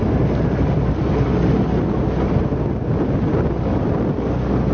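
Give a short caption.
Wind buffeting the microphone on a boat underway, over the steady low rumble of the boat moving through the water.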